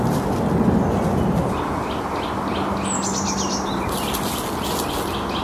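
Small woodland songbirds chirping, with a quick run of high falling notes and a trill from about halfway through, over a steady hiss of background noise.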